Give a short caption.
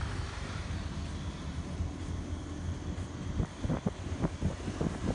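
A vehicle's engine and road noise, a steady low hum while driving.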